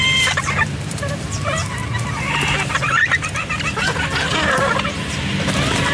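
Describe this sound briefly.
Domestic hens clucking and calling at intervals while they scratch and peck through loose compost, with scattered short ticks and rustles. A low steady hum runs underneath.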